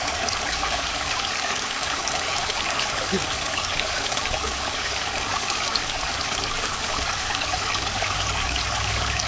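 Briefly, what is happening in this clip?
River water flowing steadily over rocks, an even rushing hiss.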